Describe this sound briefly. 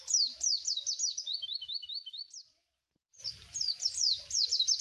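White-eye (pleci) singing.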